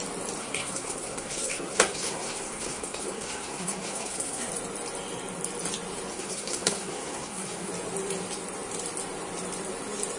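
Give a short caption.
Coated chicken pieces deep-frying in hot oil in a steel kadai.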